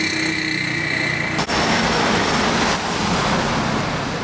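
City street traffic noise: a steady wash of cars passing. The sound changes abruptly about one and a half seconds in and slowly fades near the end.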